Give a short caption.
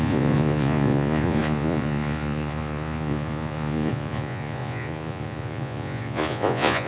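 Motorcycle engine running steadily as the bike rides along, with rushing air noise.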